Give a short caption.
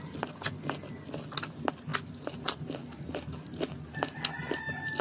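Close-up eating sounds: chewing with many short sharp clicks, and fingers mixing rice and chicken curry on a steel plate.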